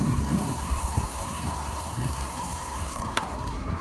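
Wind buffeting the microphone and tyre rumble from a bicycle moving along a paved path, with a sharp click about three seconds in and a brief thump near the end.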